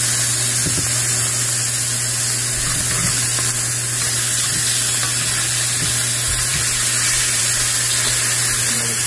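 Beef or lamb steaks sizzling in hot oil in a frying pan, a steady loud hiss that cuts off suddenly near the end.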